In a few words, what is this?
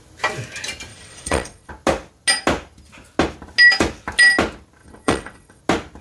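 hammer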